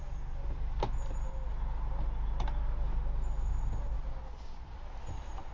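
Widebeam canal boat's diesel engine running steadily under way, a loud low throbbing rumble, with a few faint high bird chirps above it.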